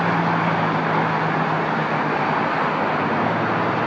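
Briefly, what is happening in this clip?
Steady road traffic noise from the streets below, with the low hum of passing vehicles now and then.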